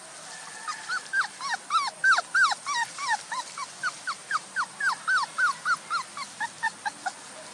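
Month-old puppies whimpering: a rapid run of short, high whines, about three or four a second, starting about half a second in and tailing off near the end.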